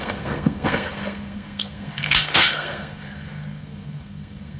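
Three sharp cracks from a prop pistol fired during the take, the last two close together near the middle and the last the loudest, over a steady low hum.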